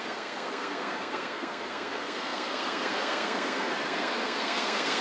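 Ocean surf breaking and washing up a sandy beach, the rush of a wave swelling through the second half and peaking near the end.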